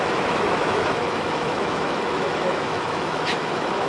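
Emergency vehicles' engines idling, a steady sound, with one short sharp click about three and a half seconds in.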